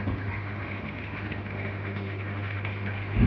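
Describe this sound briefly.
Water trickling and splashing steadily from a small garden-pond waterfall, over a steady low hum.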